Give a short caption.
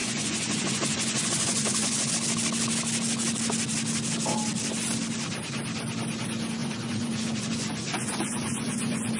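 Hand-sanding a painted wooden tabletop with a 220-grit sanding sponge: a continuous scratchy rubbing of quick back-and-forth strokes, smoothing down dried wood filler.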